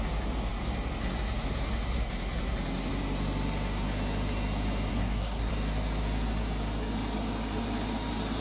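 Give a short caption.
15-kilowatt generator's engine running on biogas, a loud, steady, even note at constant speed.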